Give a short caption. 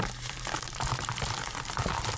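Dry blocks of dyed gym chalk and cornstarch being squeezed and crumbled by hand, a dense crunchy crackling.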